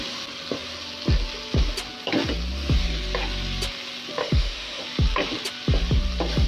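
Mashed tempe and ground chilli sizzling in oil in a nonstick wok while being stirred with a spatula, which knocks and scrapes against the pan every half second to a second. The sound cuts out abruptly just before the end.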